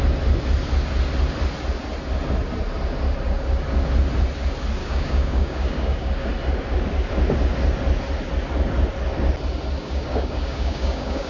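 Wind buffeting the microphone on the open deck of a moving harbour ferry, over a steady rush of water along the hull.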